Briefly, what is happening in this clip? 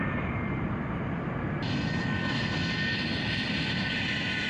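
Tu-22M3 bomber's twin jet engines running as it rolls and taxis on the runway: steady jet noise with a high whine. The sound changes abruptly at several cuts between shots.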